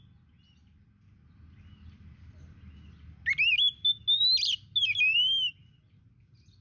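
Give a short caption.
Male oriental magpie-robin singing.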